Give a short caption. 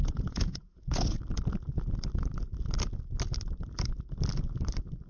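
Wind rumble on the camera's microphone and the rattle and clatter of a Specialized Stumpjumper 6Fattie mountain bike rolling fast over wet forest singletrack, with frequent knocks as the tyres hit roots and stones.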